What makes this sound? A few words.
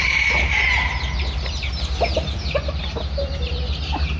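rooster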